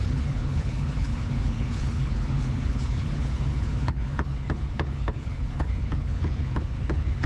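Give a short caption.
Cleaver chopping meat on a chopping board.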